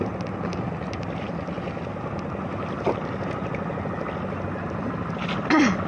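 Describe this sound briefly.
A boat engine drones steadily under wind and water noise while a gill net is hauled by hand over the side of a small wooden boat.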